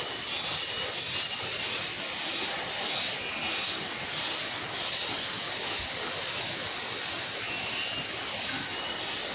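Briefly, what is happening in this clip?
Steady chorus of insects: one constant high-pitched whine with a higher trill pulsing in a slow, regular beat.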